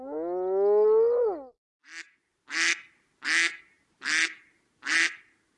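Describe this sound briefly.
A sequence of farm animal calls.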